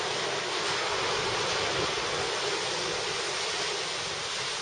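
Ocean surf breaking and washing up a sandy beach, a steady hiss, mixed with wind rumbling on the microphone.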